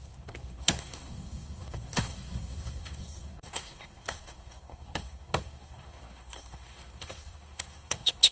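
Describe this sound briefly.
Bamboo being chopped with a blade.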